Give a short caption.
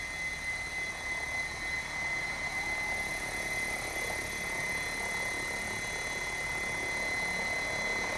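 Assault 700 electric RC helicopter hovering at low head speed (about 1100 rpm): a steady whirring rotor noise with a thin, steady high whine running through it.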